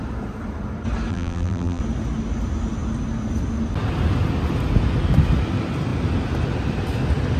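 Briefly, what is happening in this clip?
City street ambience.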